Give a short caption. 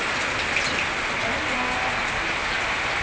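Steady rain falling on leaves and ground, a constant hiss with a few louder individual drops ticking now and then.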